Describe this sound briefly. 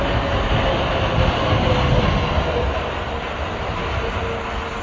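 Jet engines of Airbus A320-family airliners on landing approach: a steady rumbling noise with an engine whine that slides slowly down in pitch as the first jet passes.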